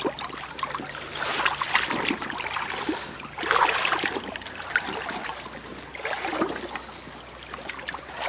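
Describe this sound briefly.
Shallow creek water trickling over pebbles.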